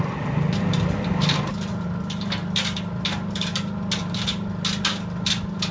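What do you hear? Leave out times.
Vintage New World tumble dryer running: a steady motor hum with the clothes knocking and clicking in the turning drum.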